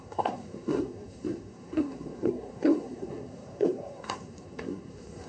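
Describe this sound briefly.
Pieces of wet black slate crunched between the teeth and chewed right against a clip-on microphone.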